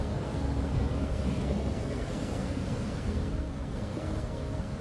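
Sea waves breaking and washing on the shore: a steady rushing surge that swells slightly in the first half, then eases.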